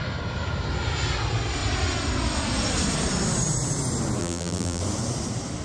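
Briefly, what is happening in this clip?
Twin-engine jet airliners on landing approach, gear down, passing low overhead with a steady jet roar and rumble.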